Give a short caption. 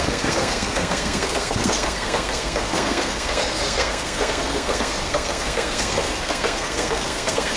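A cat digging and pawing at a satin cloth: faint rustling and scratching with many small ticks.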